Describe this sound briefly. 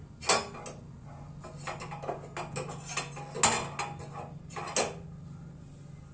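Small steel ladle clinking and scraping against the gas stove's pan supports as it is shifted on the burner: scattered sharp metallic clicks.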